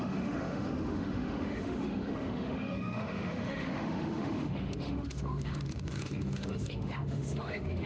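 Wing roller coaster train running along its steel track overhead, a loud steady rumble with people's voices mixed in. The sound changes abruptly a little past halfway.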